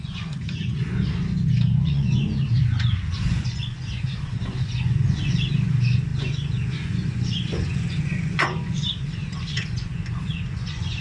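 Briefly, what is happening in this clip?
Birds chirping over a steady low hum.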